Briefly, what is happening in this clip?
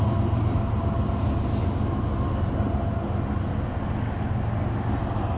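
Union Pacific double-stack intermodal freight train passing, its diesel locomotives' engine drone mixed with the rumble of rolling rail cars.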